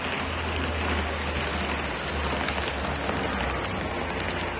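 HO-scale model train running on its track: a steady rushing noise of metal wheels on rails and motors, with scattered small clicks and a sharper click near the end as the locomotive passes close by.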